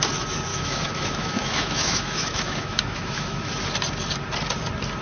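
Styrofoam lid being scraped loose and lifted off an insulated shipping box, with irregular rustling of the foam and the cloth packing inside.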